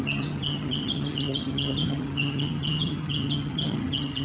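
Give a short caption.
Chicks peeping.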